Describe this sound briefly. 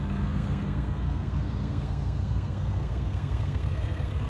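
Small bulldozer's diesel engine running steadily under load as it pushes soil.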